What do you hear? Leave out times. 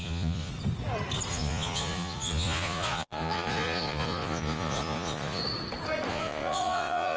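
Live game sound of basketball in a gym: a ball bouncing on the court and players' and spectators' voices echoing in the large hall.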